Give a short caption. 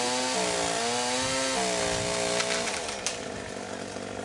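Two-stroke chainsaw cutting limbs up in a cottonwood tree.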